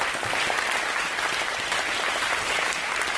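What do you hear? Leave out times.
Audience applauding: a steady, dense clapping from many hands.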